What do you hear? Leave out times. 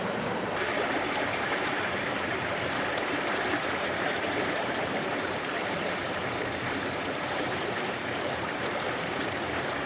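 Steady rush of a fast mountain river running over rock.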